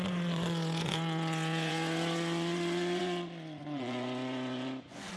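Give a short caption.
Classic racing car engines at full throttle, one car after another, each revving up through the gears, the pitch climbing and dropping back at every upshift. One of them is an open-wheel single-seater.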